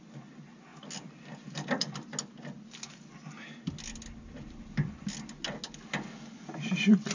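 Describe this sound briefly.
Spanner tightening the stern gland's adjusting nuts to compress fresh packing rope around the propeller shaft: a run of irregular metallic clicks, sometimes in quick clusters.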